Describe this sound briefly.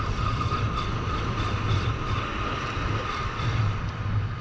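Wind buffeting the microphone over the low rush of breaking surf.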